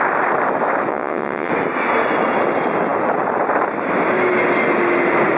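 Boeing 777 airliner passing low overhead on landing approach with its gear down: a dense, steady rush of jet engine and airframe noise that swells slightly about three and a half seconds in as it goes over.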